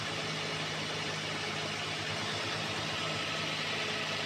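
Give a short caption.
Homemade band sawmill running steadily with a constant machine hum.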